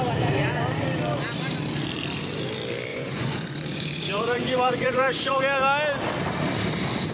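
Busy night street traffic: motorcycle and car engines running in a steady low rumble, with voices in the crowd. About halfway through, a voice calls out loudly in a long, wavering cry that lasts about two seconds.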